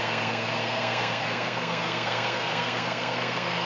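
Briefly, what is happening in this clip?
International 5088 tractor's turbocharged six-cylinder diesel running steadily while pulling a New Holland FP230 forage harvester that is chopping soybean straw and blowing it into the wagon. A constant low engine note sits under an even rushing noise from the harvester.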